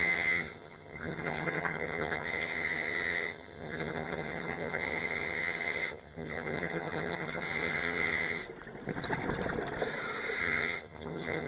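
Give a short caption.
Scuba diver breathing through a regulator underwater.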